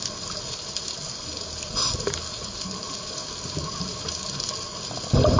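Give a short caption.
Scuba diver breathing through a regulator underwater.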